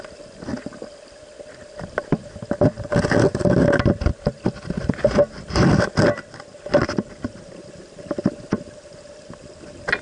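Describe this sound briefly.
Stream water heard through a camera held underwater.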